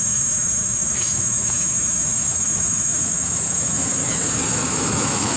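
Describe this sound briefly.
Steady high-pitched drone of an insect chorus.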